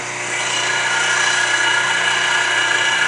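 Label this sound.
electric motor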